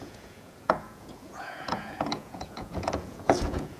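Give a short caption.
A metal wrench turning a brass spigot into the threaded fitting of a plastic rain barrel: a series of sharp, irregularly spaced clicks and knocks as the wrench bites and is reset on the spigot.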